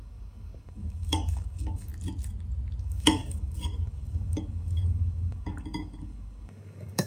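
Metal knife and fork cutting into a soft oatmeal cake, with several sharp taps and scrapes of the cutlery against the ceramic plate; the loudest comes about halfway through, and there is a quick pair near the end. A low steady hum lies underneath and stops suddenly near the end.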